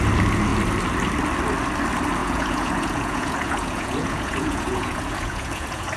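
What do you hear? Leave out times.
Several water jets of a round stone fountain splashing steadily into its basin.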